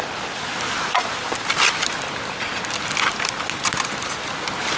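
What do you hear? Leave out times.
Wood campfire crackling, with irregular sharp pops throughout, alongside a knife cutting onions on a plate.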